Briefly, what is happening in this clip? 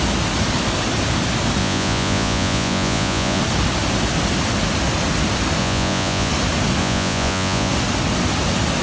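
Steady rushing of falling water from a waterfall, an even unbroken noise.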